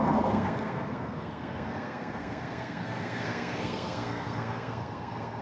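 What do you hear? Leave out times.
Road traffic: vehicles passing one after another on a nearby road. About five passes can be heard, each swelling up and fading away over a steady engine hum.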